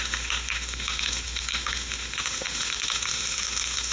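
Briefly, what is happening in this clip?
Bath crackles popping in a tub of water: an irregular run of small, sharp crackles and pops.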